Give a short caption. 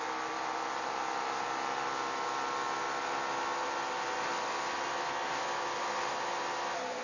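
Hyosung GT125R's 125 cc V-twin engine under way. Its note falls as the bike slows.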